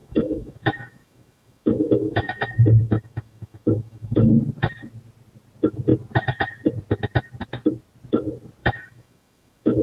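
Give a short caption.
Recorded hand drums playing the chiftetelli rhythm.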